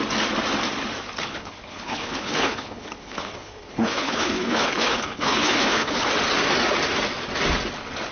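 Plastic mailing bag rustling and crinkling as a clothing parcel is torn open and unpacked, with a few sharper knocks, the loudest about five and seven and a half seconds in.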